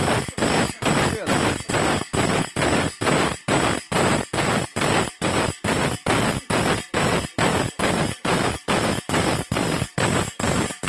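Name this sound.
bench grinder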